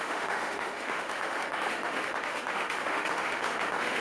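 A room of guests applauding: many hands clapping in a steady, dense patter.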